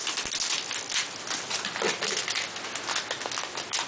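Yu-Gi-Oh trading cards and a foil booster-pack wrapper being handled: a run of small irregular clicks and crinkles as the cards are flicked and pulled from the pack.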